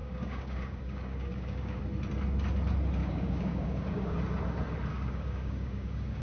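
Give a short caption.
Genie GS-2032 electric scissor lift driving across pavement.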